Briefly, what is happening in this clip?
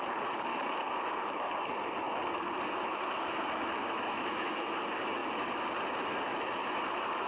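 A model train rolling steadily along the track, heard from a camera riding on one of its coaches: an even, continuous running noise from the wheels and mechanism.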